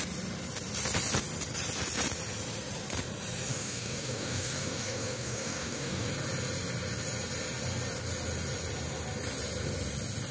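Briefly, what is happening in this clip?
Gas cutting torch hissing steadily as its flame cuts through the internal baffle of a Yamaha Vixion R motorcycle muffler. A few short, louder pops stand out.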